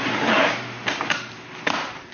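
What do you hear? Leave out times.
A cardboard shipping box opened by hand.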